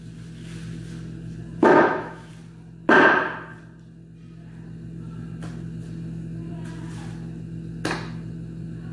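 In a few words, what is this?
metal tray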